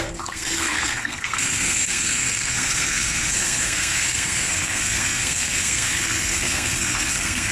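Water splashing as a hand swishes sea moss around in a metal bowl. About one and a half seconds in, it gives way to a steady stream of tap water pouring into the bowl, filling it to cover the moss for soaking.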